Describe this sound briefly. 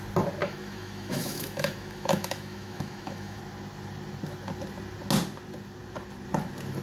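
Clear plastic box and lid handled by hand: a run of light plastic clicks and taps.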